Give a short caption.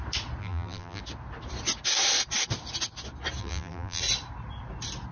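Short bursts of compressed air from an air blowgun.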